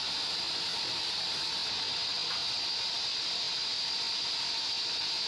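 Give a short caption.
Sawmill band saw running and cutting lengthwise through a mahogany board: a loud, steady machine whine with a high hiss over it, unchanging throughout.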